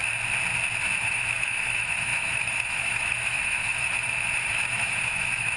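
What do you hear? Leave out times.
A car driving on an open road, heard from its bonnet: steady wind and road rush over a low engine hum.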